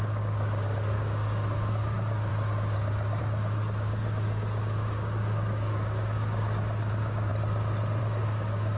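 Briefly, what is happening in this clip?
Crawler dozer's diesel engine running steadily with a constant low drone, working as the blade pushes snow, heard close to its exhaust stack from the operator's seat.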